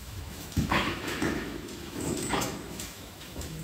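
Rustling and handling noise from clothing and cloth rubbing against a clip-on microphone as the wearer moves, with a few soft knocks and shuffles, about a second in and again near the end.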